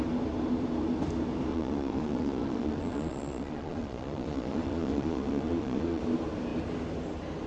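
Diesel passenger train heard from inside the carriage: a steady low rumble of the running train with a constant engine hum. The hum fades back about six seconds in.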